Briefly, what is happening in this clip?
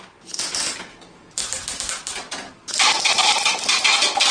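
A TwistMek rubber band machine gun fired in about five rapid bursts, a fast clattering rattle as the bands are released one after another, with the light clatter of foam cups being hit and knocked down.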